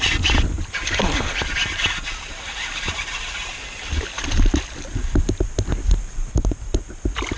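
Irregular knocks, clicks and thumps of handling on a plastic fishing kayak, with a heavier cluster of thumps about halfway through.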